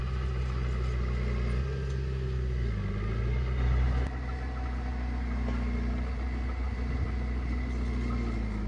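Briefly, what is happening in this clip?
Small crawler bulldozer's diesel engine working under load.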